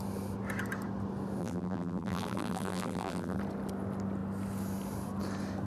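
An electric trolling motor holding the boat in position, humming steadily on one low pitch, with a few faint knocks about a half to two and a half seconds in.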